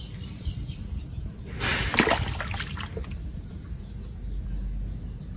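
Water splashing in a shallow puddle for about a second and a half, starting about one and a half seconds in, as a fish is caught by hand. Faint bird chirps repeat in the background.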